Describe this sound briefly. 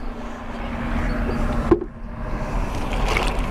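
Wind rumbling on a hat-mounted camera's microphone over a steady low hum.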